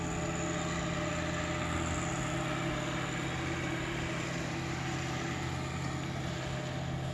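John Deere 1025R subcompact tractor's three-cylinder diesel running steadily while it drives an offset flail mower through tall grass, a steady low drone. The sound cuts out for an instant near the end.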